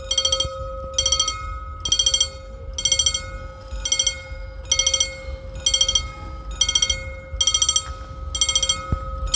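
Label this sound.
level-crossing bell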